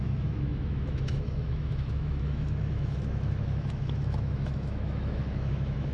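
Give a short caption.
Truck engine running steadily at a constant speed, driving the hydraulics of a truck-mounted knuckle-boom crane.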